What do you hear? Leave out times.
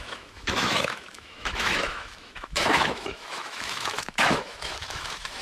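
A shovel scraping and turning wet concrete mix of gravel and cement on the ground.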